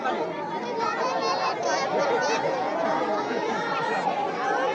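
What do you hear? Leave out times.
Crowd chatter: many voices talking at once in a steady babble of overlapping speech.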